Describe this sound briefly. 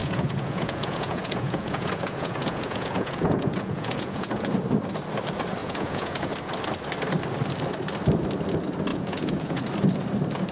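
Heavy rain mixed with small hail pelting down in a severe thunderstorm: a dense, steady downpour full of sharp ticks from hailstones striking.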